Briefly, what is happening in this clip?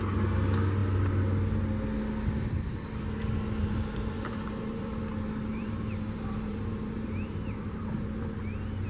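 Diesel engine of a track maintenance-of-way machine idling steadily, a low, even hum that wavers slightly.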